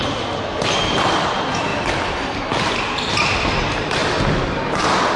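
Racket-sport rally in an indoor hall: a run of sharp hits, one about every second or less, with shoes squeaking on the court floor in between.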